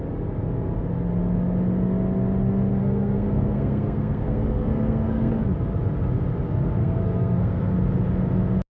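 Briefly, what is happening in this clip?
A car engine under hard acceleration from a standstill through the gears.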